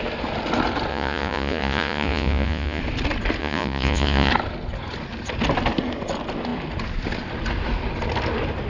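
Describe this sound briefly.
A 2020 Vitus Sommet CRS mountain bike riding fast down a loose dirt trail: tyres running over dirt and gravel, with clattering from the bike and wind rushing over the camera microphone.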